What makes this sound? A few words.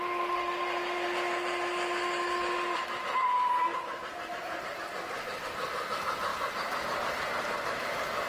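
model train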